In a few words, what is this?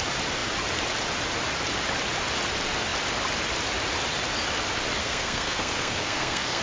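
rain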